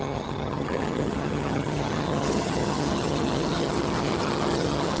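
Ocean surf washing up the beach, a steady rushing that grows louder about one and a half seconds in.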